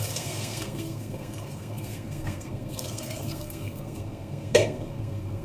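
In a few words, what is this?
pouring liquid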